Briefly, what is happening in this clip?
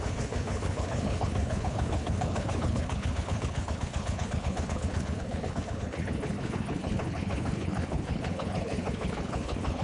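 Single-cylinder diesel engine of a loaded công nông farm truck running on the move, a steady fast chugging.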